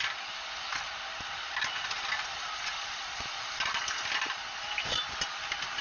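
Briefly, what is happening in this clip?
Hands working on a fan heater's sheet-metal innards.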